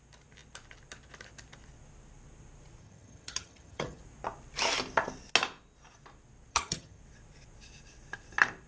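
Scattered clicks and knocks of a cordless drill, a drill bit and a wooden piece being handled and set down on a metal bench top, with a short rasping burst about four and a half seconds in.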